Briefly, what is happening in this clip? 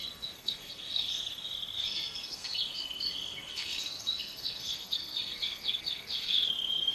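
Many caged European goldfinches singing at once: a dense, continuous twittering of quick chirps and trills.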